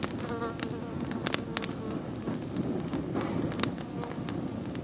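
Small campfire of old man's beard and dry brown leaves catching, crackling with many irregular sharp snaps and pops over a steady rush of flame as the fast-burning kindling takes off.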